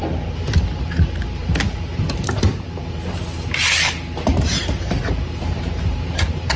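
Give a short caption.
One-handed bar clamps being set and tightened on a glued-up drawer side: scattered clicks and knocks of the clamp bars and jaws against wood and the bench.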